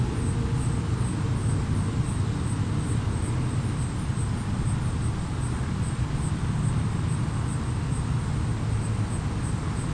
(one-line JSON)
{"title": "Mallory Ave, Milwaukee, WI - Summer day on porch in Milwaukee", "date": "2010-08-21 15:55:00", "description": "On our front porch on a summer day. Rode M3 pair -> Behringer Xenix 802 -> Olympus LS-10.", "latitude": "42.95", "longitude": "-87.94", "altitude": "232", "timezone": "America/Chicago"}